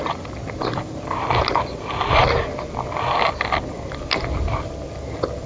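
Close handling noise: a few short crunchy scrapes about a second apart, scattered light clicks, and one sharp loud click a little over four seconds in.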